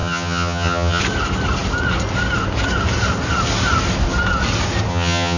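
A bird calling: one short, clear note repeated about two to three times a second at a steady pitch, stopping about four and a half seconds in.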